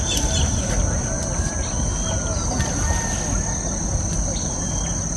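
Insects trilling steadily on one high tone that sets in shortly after the start, with a few faint bird chirps over a low rumble. A single sharp knock right at the start.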